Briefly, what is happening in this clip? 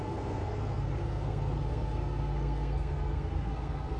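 Mercedes-Benz Citaro C2 LE city bus heard from inside the cabin while driving: a steady low engine drone with road and drivetrain noise.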